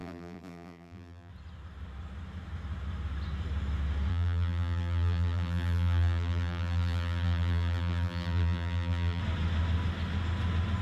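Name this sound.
freight train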